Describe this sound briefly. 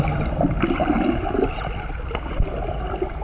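Muffled underwater sound of pond water moving around a submerged camera as a diver swims close by.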